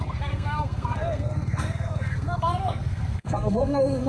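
People talking on a street over the steady, low rumble of an idling motor vehicle engine. The sound drops out for an instant about three and a half seconds in.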